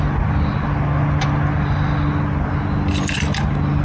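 Steady low machine hum, with a short run of sharp clicks about three seconds in.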